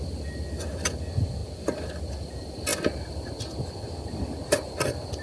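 Steel shovel digging into hard clay soil, a handful of short sharp knocks and scrapes as the blade cuts in and clods are thrown onto the pile, heard faintly.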